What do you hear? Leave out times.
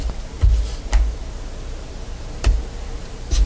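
Panini Select football cards being flipped off a stack and set down on a pile: several separate light clicks and taps.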